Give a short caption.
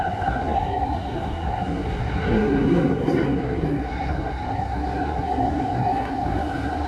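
Yokosuka Line electric commuter train running at speed, heard from inside the car: a steady whine over the rumble of the wheels on the rails. There are a few brief louder surges.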